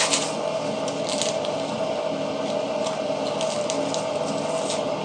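Paper sachet of baking powder crinkling and rustling in a run of small crackles as it is opened and its powder emptied into a bowl of cake batter, with a steady faint hum behind.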